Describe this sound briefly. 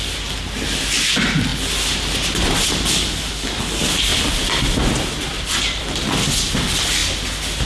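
Aikido practice on mats in a large hall: irregular thuds of people being thrown and taking breakfalls, with feet shuffling and uniforms rustling.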